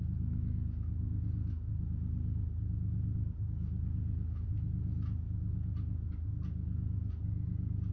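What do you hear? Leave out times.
Steady low mechanical hum, like an engine or machine running, with a few faint ticks.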